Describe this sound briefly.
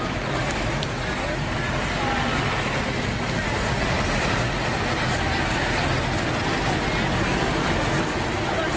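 Antique cars and a vintage fire engine running as they roll slowly past, under steady chatter from the roadside crowd.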